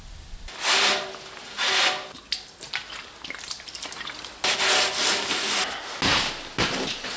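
Short rubbing and scraping handling noises from work on metal parts, with a sharp knock about six seconds in and a lighter one just after.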